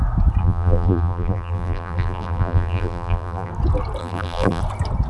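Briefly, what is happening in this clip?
Water lapping and gurgling against the hull of a small sailing boat under way.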